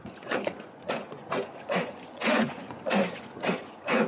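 Water slapping and splashing against a boat's hull in a quick, even rhythm, about two slaps a second.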